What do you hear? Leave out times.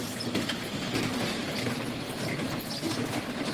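Small kiddie roller coaster train running along its steel track, wheels rumbling and squealing, under a steady grinding of metal from a fence being repaired.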